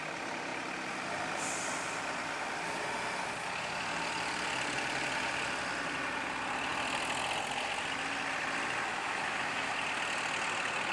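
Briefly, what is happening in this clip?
Vintage diesel buses moving off and driving past one after another, engines running steadily.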